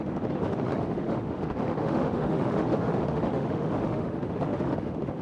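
Steady rush of wind on the microphone of a camera riding in a moving vehicle, with the vehicle's running noise beneath it.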